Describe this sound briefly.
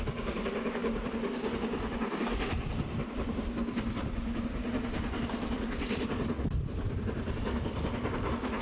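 BR Standard Class 9F 2-10-0 steam locomotive No. 92212 working a train towards and past the listener.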